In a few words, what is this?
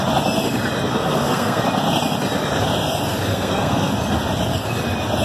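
freight train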